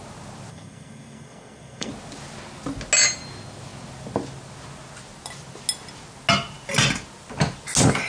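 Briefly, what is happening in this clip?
Kitchen utensils and dishes clinking and tapping.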